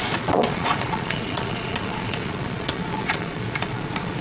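Paper pages of a colouring book being handled and turned: a brief soft rustle about half a second in, then faint, light, irregular ticks and taps.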